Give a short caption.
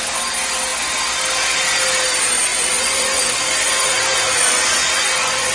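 Electric sander running steadily, sanding a faux-marble wall finish with 3000-grit sandpaper: the final fine-grit stage that brings the surface to a mirror gloss.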